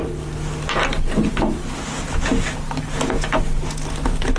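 A camera body and zoom lens being handled on a desk: a run of irregular clicks, taps and knocks over a low steady hum.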